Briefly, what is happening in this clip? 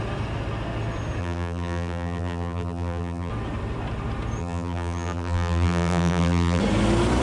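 Railroad crossing warning bell ringing in a rapid steady pulse while a commuter train rolls through the crossing.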